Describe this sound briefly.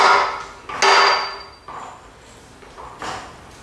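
Metal clunks and creaks from a rear axle on a tacked-together triangulated four-link as it is jacked and shifts in its links.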